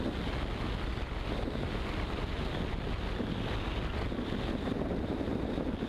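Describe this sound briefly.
Wind rushing over an outside-mounted camera on a Citroën DS3 WRC rally car at speed.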